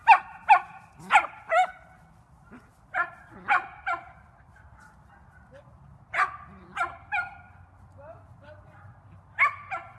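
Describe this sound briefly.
Shetland sheepdog barking.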